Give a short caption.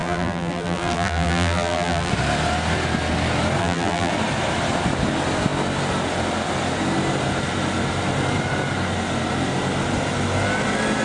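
Engine of a small off-road buggy on oversized low-pressure tyres, running steadily under load as it drives into and through an icy river.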